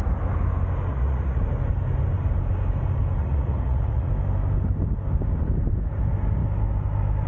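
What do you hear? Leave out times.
A motor vehicle's engine running steadily: a continuous low drone with a haze of running noise over it.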